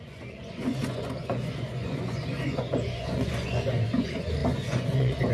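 Scratching, clicking and rustling from birds moving about in their cages at a bird kiosk, irregular and busy over a low rumble.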